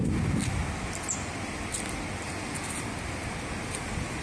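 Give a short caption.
Footsteps on concrete and handling bumps picked up by a phone's built-in microphone.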